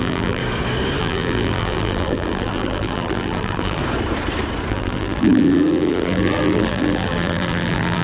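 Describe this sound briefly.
Husqvarna TE300i two-stroke dirt bike engine running under varying throttle on a trail, its pitch rising and falling as the rider blips and rolls on.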